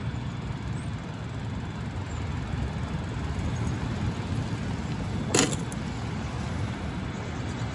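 Strong wind rumbling against a tent, a steady low roar, with one sharp clink about halfway through as a metal mug is set down on the camp table.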